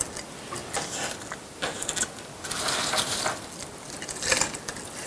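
Dry potpourri pieces rustling and clicking faintly and irregularly as they are scooped by hand and dropped into a small glass vase.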